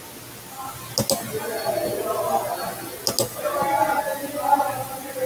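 Computer mouse button clicks, three quick pairs about two seconds apart, as lines are picked on screen.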